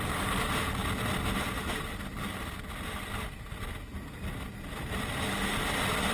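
Touring motorcycle running at road speed, with wind rushing over a helmet-mounted microphone. The sound dips about halfway through and builds again toward the end.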